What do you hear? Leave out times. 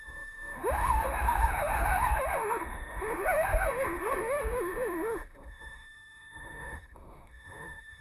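Electric motor and geared drivetrain of an RC scale rock crawler whining as it climbs rocks.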